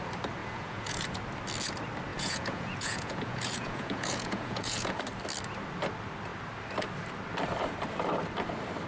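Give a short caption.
Socket wrench and axle nut clicking and clinking in short, irregular bursts as the nut is tightened onto a lawnmower's front drive-wheel axle, over a faint steady hum.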